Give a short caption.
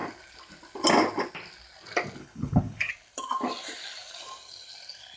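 Metal spoon scraping and knocking against a metal pan and bowl while cooked onion and tomato are scooped out. The knocks are irregular, and a couple ring briefly.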